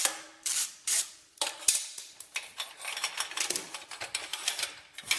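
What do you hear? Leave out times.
Repeated metallic clanks, clicks and knocks of hand tools and exhaust parts being worked on a motorcycle, some knocks leaving a short ringing tone.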